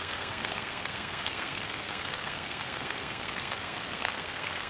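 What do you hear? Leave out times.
Steady rain falling on a wet surface. It makes a dense, even hiss, with the ticks of single drops landing.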